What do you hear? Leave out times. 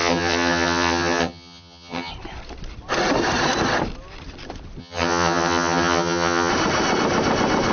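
Cordless drill driving sheet metal screws through an aluminum bracket into the van's metal wall rib. The motor whirs in three runs.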